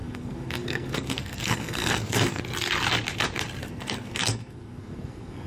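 Tape being peeled off a painted canvas: an irregular, crackling run of small clicks as the strip pulls away, from about a second in until shortly before the end.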